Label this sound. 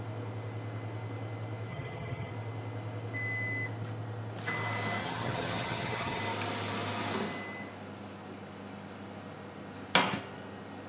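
oven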